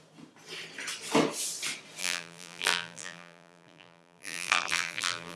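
Sheets of origami paper being folded and creased by hand on a table: a run of short, crisp rustles and swishes, with a pause of about a second past the middle.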